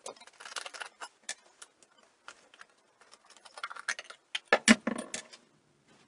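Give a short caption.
Small metal clicks and scrapes of a screwdriver working the screws of a Honda P50 moped engine's side cover as it is taken off.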